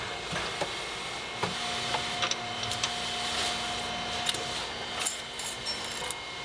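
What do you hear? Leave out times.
Foundry noise around a pour of molten metal from a furnace spout into a ladle: a low steady hiss with scattered metallic knocks.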